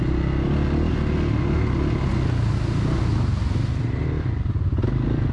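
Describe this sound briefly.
ATV engine running loud and continuously while riding, its note rising and falling a little with the throttle.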